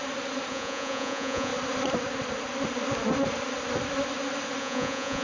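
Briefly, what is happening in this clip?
Japanese honeybee swarm taking flight as the swarm cluster breaks up: a steady dense hum of many bees in the air.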